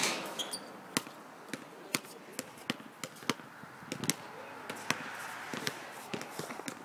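A basketball being dribbled on a hard outdoor court: a string of sharp bounces at an uneven pace.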